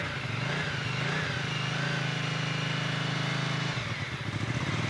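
Honda 550 motorcycle engine running just after starting from cold, on the choke. It picks up speed about half a second in, holds there, and drops back to a lower speed about four seconds in.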